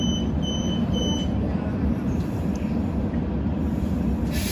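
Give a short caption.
Inside a suburban electric train.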